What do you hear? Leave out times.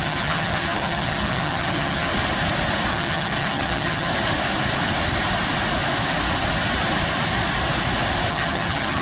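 Waterfall: a curtain of water falling down a rock face and splashing at its foot, a steady, loud rushing.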